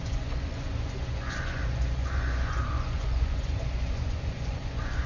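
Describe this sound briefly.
A crow cawing: six harsh calls in three pairs, over a steady low background rumble.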